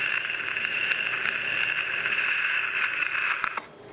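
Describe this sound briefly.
Monarch 9 horn gramophone.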